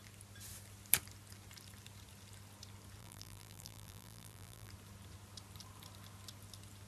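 Ragamuffin kitten lapping water from a bowl: faint, quick wet ticks, with one sharp click about half a second in, over a low steady hum.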